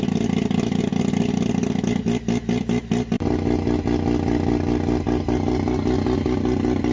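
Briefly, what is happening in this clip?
Turbocharged 13B half-bridgeport Mazda rotary engine idling on its first start-up on a new Fitech EFI setup.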